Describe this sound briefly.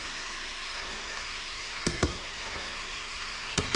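Stir fry sizzling steadily in a frying pan.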